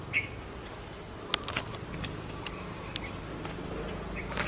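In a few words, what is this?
ambience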